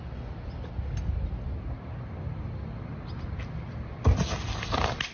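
A sharp thud a little past four seconds in, then lighter knocks about a second later, over a steady low rumble: a freerunner jumping off a bridge top and landing on the ground below.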